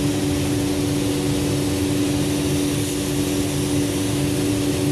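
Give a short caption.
Gravity-feed compressed-air paint spray gun hissing as it sprays clear coat, over a steady mechanical hum.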